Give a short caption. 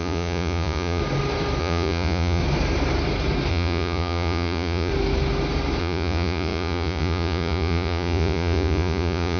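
UTB Universal U650 tractor's four-cylinder diesel engine running steadily under load while pulling a reversible plough through the soil, heard from the cab.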